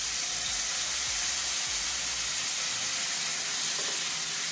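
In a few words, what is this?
frying sizzle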